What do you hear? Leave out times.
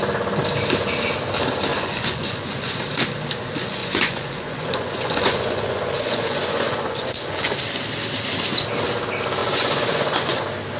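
Scissors snipping through packing tape and black plastic wrap on a parcel, with plastic crinkling and tape tearing in irregular bursts, over a faint steady hum.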